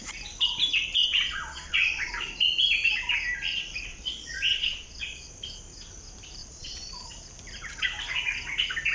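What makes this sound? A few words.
birds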